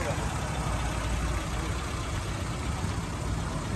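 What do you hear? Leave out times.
Suzuki Jimny Sierra's 1.3-litre four-cylinder engine idling steadily.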